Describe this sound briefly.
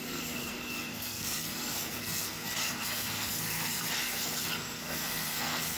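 Total TGT11356 1800 W electric pressure washer running, its high-pressure water jet hissing steadily as it blasts a motorcycle's engine and the wet ground, over the low hum of its motor.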